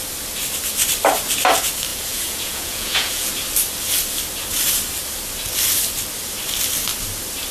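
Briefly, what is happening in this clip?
Comb scratching across a dandruff-flaked scalp in short, repeated scratchy strokes.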